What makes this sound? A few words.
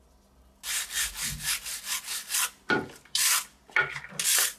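scrubbing brush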